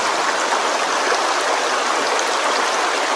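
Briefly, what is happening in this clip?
Shallow stream running over stones.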